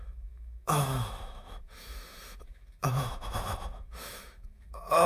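A person's voice sighing three times, about two seconds apart; each sigh is breathy and falls in pitch.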